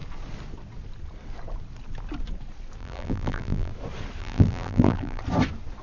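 Water slapping and sloshing against the hull of a small fishing boat at sea, with several irregular thumps, the loudest cluster about two thirds of the way through.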